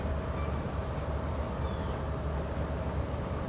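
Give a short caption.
Diesel locomotive running with a steady low drone while handling a stone train, with a faint steady whine above it.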